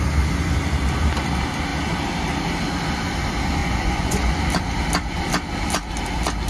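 Carlin oil burner on a Peerless oil-fired boiler running with a steady low roar, fired on a call for heat to show the new thermostat wiring works. From about four seconds in, sharp clicks or taps sound over it, about three a second.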